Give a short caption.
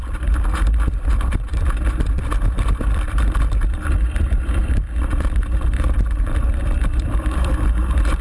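Mountain bike rolling fast down rough dirt singletrack, heard from a handlebar-mounted camera: a constant heavy rumble on the microphone with many quick rattles and knocks as the bike goes over the bumpy trail.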